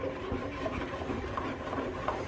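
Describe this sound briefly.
A spatula scraping and rubbing around the bottom of a saucepan, steadily stirring a thick chocolate, sugar and milk mixture as it heats.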